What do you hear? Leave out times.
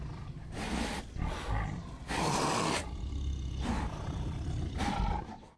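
Small birds chirping, with many quick falling calls over a steady rushing background.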